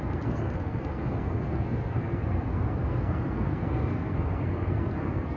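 Steady low rumble of outdoor background noise, with a few faint clicks near the start.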